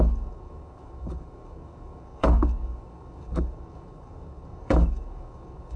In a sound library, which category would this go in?
Sound effects > Objects / House appliances